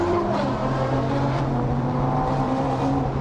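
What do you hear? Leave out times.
Mitsubishi Lancer Evolution X's turbocharged four-cylinder engine, tuned to about 800 wheel horsepower, pulling hard through the gears. Its pitch climbs and drops back at each shift, over a steady low drone.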